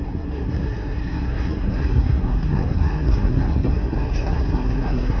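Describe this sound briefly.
Pan Am Railways freight train's boxcars and an autorack rolling past, with a loud, steady rumble of wheels on the rails.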